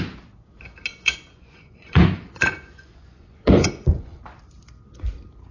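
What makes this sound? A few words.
tennis ball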